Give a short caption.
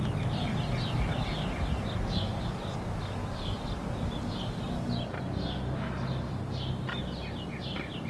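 Small birds chirping over and over, many short quick notes, over a low steady rumble of outdoor background.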